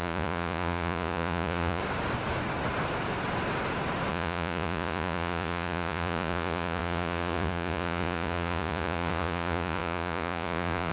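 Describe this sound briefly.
Steady rushing wind on a camera mounted low on a motorcycle's highway bars at road speed, with the motorcycle's engine faintly underneath.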